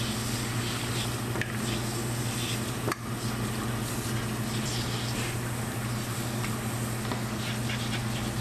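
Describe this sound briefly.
Shellfish sizzling on a grill over a coal-briquette fire: a steady crackling hiss, with a steady low hum underneath.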